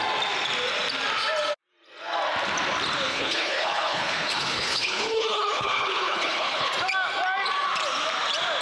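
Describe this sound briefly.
Live basketball game sound in a gym: a ball dribbling on the hardwood under indistinct shouting and chatter from players and spectators, echoing in the hall.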